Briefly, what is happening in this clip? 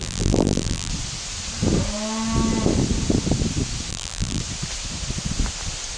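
Gusty wind buffeting the microphone, rising and falling.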